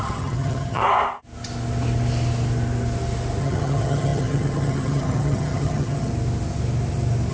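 A dog barking: one bark right at the start and another about half a second in. After a cut, a steady low hum runs on, such as kennel ventilation machinery.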